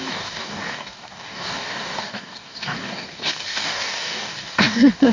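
Water trickling and splashing as elephants drink, pouring water from their trunks back into the waterhole. A short voice-like sound comes at the very start, and a louder one about four and a half seconds in.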